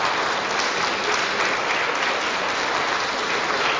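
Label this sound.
applause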